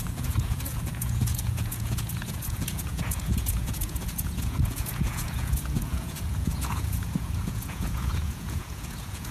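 Hoofbeats of a horse trotting under saddle on a sand arena, dull knocks on the soft footing, one louder about four and a half seconds in, over a steady low rumble.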